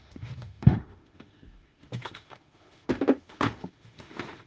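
Footsteps on a concrete walk close by, with a heavy thump about a second in, then a few knocks and clunks as a car's rear door is handled.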